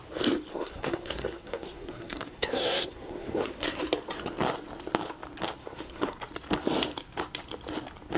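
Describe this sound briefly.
Close-miked eating of raw chili-marinated shrimp: shells crackling as they are peeled by hand, and chewing. It comes as a steady run of small clicks and crunches.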